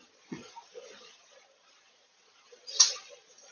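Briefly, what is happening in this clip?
Rub-on furniture transfer being rubbed down onto a wooden board with a small tool: scattered scratching and rubbing noises with a few sharp clicks.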